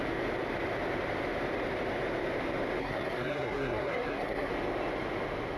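Steady rushing of air and engine noise on the flight deck of a Boeing 787 on final approach.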